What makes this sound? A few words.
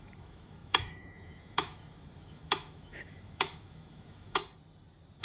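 metronome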